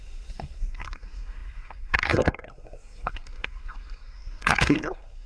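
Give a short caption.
Action camera moving through seawater and breaking the surface: a steady low rumble of water against the housing.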